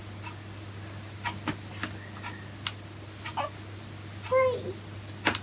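A baby in a pram gives one short, pitched coo or whimper that bends up and down, about four and a half seconds in, over a few faint clicks and knocks.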